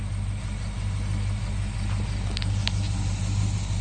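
A 1970 Dodge Coronet's 383 Magnum big-block V8 idling steadily.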